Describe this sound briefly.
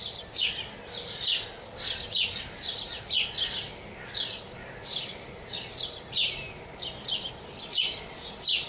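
A bird chirping over and over.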